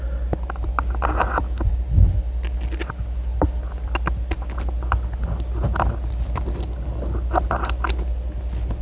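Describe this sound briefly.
Brass pin-tumbler padlock being single-pin picked with a hook pick under bottom-of-keyway tension, miked very close: irregular small clicks and scrapes of the pick lifting the pins, among them two pins setting at the shear line. A steady low hum runs underneath.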